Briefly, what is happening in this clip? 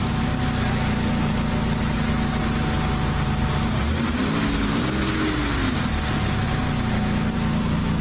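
Nissan 300ZX's VG30DE V6 engine running in a steady idle.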